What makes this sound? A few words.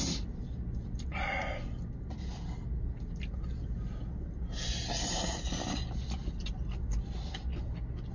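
slurping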